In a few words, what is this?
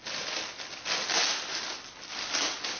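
plastic bag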